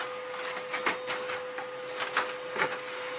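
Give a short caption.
Small desktop laser printer running: a steady mechanical hum with one held tone, broken by frequent irregular clicks and clacks.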